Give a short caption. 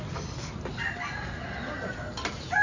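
Roosters crowing.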